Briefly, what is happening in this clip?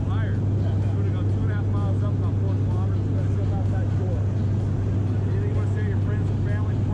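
Loud steady drone of a small jump plane's engine and propeller heard inside the cabin during the climb.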